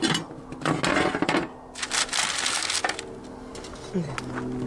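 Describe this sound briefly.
A stainless steel lid clanking onto a small stainless saucepan.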